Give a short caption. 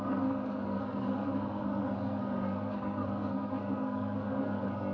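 Yamaha outboard motor running steadily on a lobster boat, an even low engine note.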